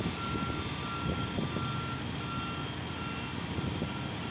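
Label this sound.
warning beeper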